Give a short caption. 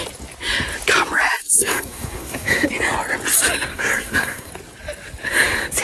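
People whispering in short, breathy bursts.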